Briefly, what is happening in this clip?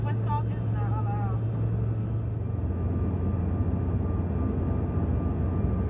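Cabin noise of a regional jet with tail-mounted engines in flight.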